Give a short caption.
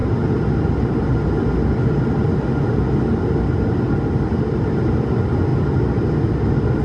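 Steady cabin roar of an Airbus A220-300 descending on approach, heard from a window seat beside the wing: airflow and its Pratt & Whitney PW1500G geared turbofan engines.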